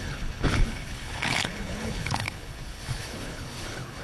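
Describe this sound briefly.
Jet ski engine running at speed, its pitch rising and falling as the throttle changes, over rushing water and wind on the microphone. Several sharp splashes as the hull slaps through the waves and spray hits.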